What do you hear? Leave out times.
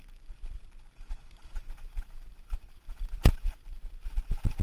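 Mountain bike clattering down a rough dirt singletrack: irregular knocks and rattles as the wheels hit bumps, over a low rumble.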